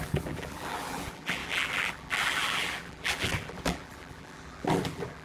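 Cardboard product box being handled and turned over: scratchy rubbing and sliding of cardboard, with several light knocks as the box bumps against a wooden desk.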